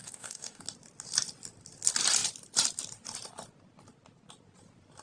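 Hands working a selfie stick: rustling, scraping and small clicks, with a dense noisy rasp about two seconds in, then only faint handling noise.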